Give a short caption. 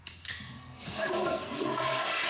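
Commercial flushometer toilet flushing. A couple of sharp clicks come first.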